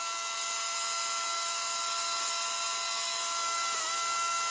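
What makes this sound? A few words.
chainsaw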